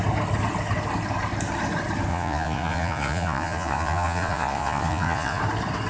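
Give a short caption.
Combine harvester running steadily as it cuts and threshes wheat.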